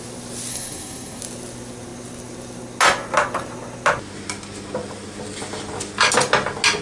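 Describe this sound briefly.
Kitchen utensils clinking and tapping against a square nonstick tamagoyaki (egg) pan as a thin crepe cooks.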